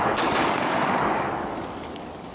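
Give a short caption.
AR-15-style semi-automatic rifle firing about twenty shots at an uneven pace, often in quick pairs.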